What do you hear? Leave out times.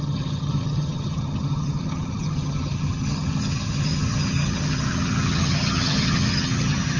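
BMW R 1250 GS motorcycles' boxer-twin engines running as the bikes ride by, the engine note rising and falling with the throttle.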